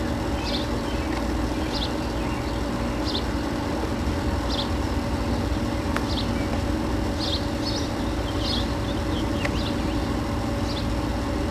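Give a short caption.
Small birds chirping, a steady scatter of short high chirps, over a steady low hum.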